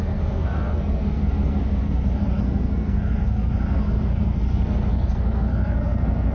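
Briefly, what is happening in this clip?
Steady low hum of docked cruise-ship machinery, such as diesel generators and ventilation, with several held low tones under a rough rushing noise.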